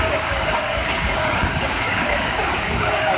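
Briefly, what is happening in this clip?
Flood-swollen waterfall pouring down in a steady rush of water, with a faint high tone coming and going over it.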